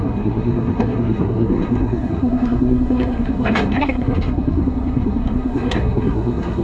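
Kubota U35-4 mini excavator's three-cylinder diesel engine running steadily, heard from the operator's seat while the hydraulics work the arm and bucket. Two brief knocks come through, about three and a half and five and a half seconds in.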